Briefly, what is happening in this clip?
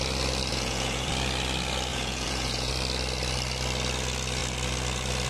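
Massey Ferguson 240's three-cylinder diesel engine running steadily under heavy load as the tractor drags a disc harrow through the soil.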